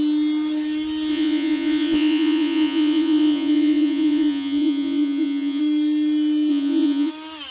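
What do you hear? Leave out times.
JobMax oscillating multi-tool running while its blade cuts through a strip of wood held in a vise.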